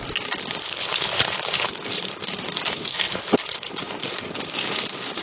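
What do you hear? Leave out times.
Clear plastic wrap crinkling and tearing as plastic toy floor tiles are pulled out of their packaging, a busy crackle throughout.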